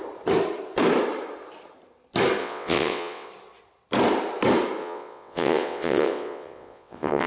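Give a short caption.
Hammer blows nailing carpet tack strip down to a concrete floor. The blows come in quick pairs and threes with short pauses between them, and each rings briefly.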